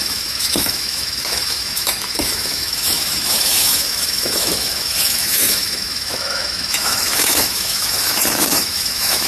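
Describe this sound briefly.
Hand sickle cutting through weeds and dry brush.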